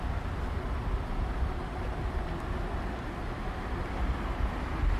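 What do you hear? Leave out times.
Street traffic passing close by.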